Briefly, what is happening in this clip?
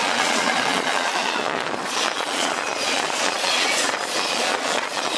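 Double-stack intermodal freight train, its container-laden well cars rolling past close by with a steady rumble and irregular clacking of wheels over the rail.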